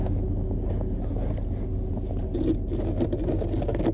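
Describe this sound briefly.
A vehicle engine idling steadily, with a few clunks and scrapes of hard plastic bins being handled and set down.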